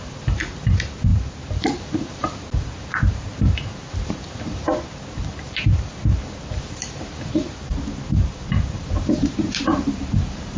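Silicone spatula stirring and scraping a thick cream cheese mixture in a glass bowl: irregular soft knocks and clicks against the glass, about one or two a second.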